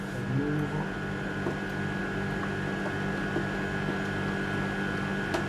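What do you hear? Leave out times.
Ice-cream batch freezer running with a steady motor hum as its dasher pushes freshly churned ice cream out through the front door chute into a tub.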